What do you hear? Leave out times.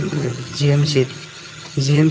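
A man speaking Assamese in a calm interview voice, over a steady chirring of crickets in the background.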